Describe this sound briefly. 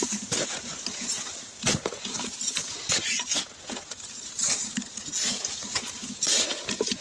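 A metal spade chopping and scraping into dry, sandy soil in irregular strokes, with loose earth crumbling and falling between them.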